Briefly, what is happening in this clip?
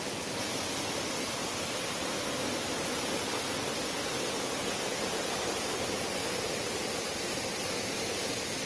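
Waterfall heard from right beside its falling curtain: a steady rush of water pouring down onto rock.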